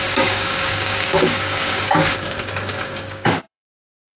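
Diced mushrooms sizzling faintly in a frying pan as a slotted spatula stirs them, with a few light knocks of the spatula against the pan about once a second; the sound cuts off to dead silence near the end.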